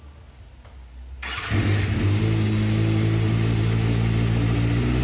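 2006 Kawasaki Ninja ZX-6R's inline-four engine starting about one and a half seconds in, then running steadily, after its top-end rebuild with the camshafts refitted.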